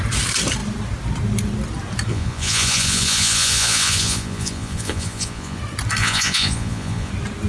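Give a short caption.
Lumps of wood charcoal and dry kindling sticks clicking and clinking as they are handled and laid in a metal brazier.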